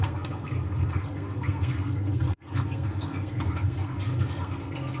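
Potato curry gravy simmering in a covered stainless-steel pot: soft bubbling and popping over a steady low hum.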